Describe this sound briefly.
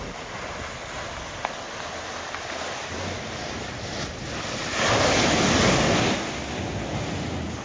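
Small sea waves breaking and washing up a sandy beach among rocks, swelling and ebbing, with wind rumbling on the microphone.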